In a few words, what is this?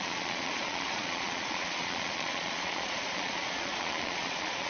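stream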